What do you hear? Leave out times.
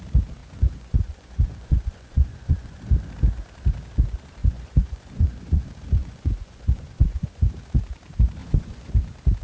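Recorded human heartbeat, a steady rhythm of low thuds, with three heart sounds in each beat.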